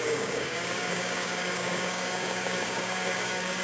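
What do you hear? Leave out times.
Countertop blender running, pureeing chunks of watermelon into juice.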